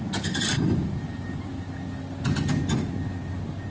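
Heavy diesel machinery running steadily as a Komatsu PC200 excavator is loaded onto a self-loader truck, with two short runs of rapid metallic clanks, one about a second in and another near three seconds in.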